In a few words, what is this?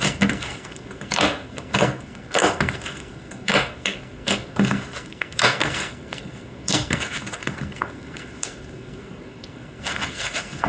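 slime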